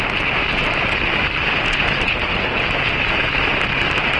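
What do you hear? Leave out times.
Steady, loud wind rush over the microphone of a camera on a motorcycle being ridden at road speed, with the motorcycle's engine running steadily underneath.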